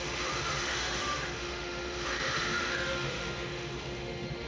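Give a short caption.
SawStop 3 HP cabinet table saw with a glue-line rip blade resawing a solid cherry board fed on edge, with the dust collector running. Under the steady motor hum, the cutting noise swells and eases as the board is pushed through the blade.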